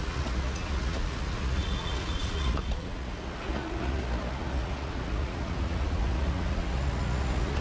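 Steady noise of road traffic from a busy street, with a few faint clicks.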